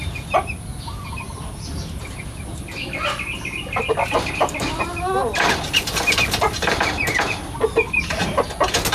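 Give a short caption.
Cuban-breed chickens clucking on and off in short, repeated calls, with a few sharp sudden sounds.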